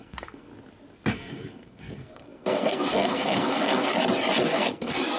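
A spoon stirring a thick cocoa, sugar and milk mixture in a saucepan, rubbing and scraping against the pot, starting about two and a half seconds in. One sharp knock comes about a second in.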